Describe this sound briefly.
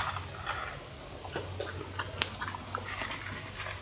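A puppy eating from a small metal bowl: chewing and crunching, with small clinks from the bowl.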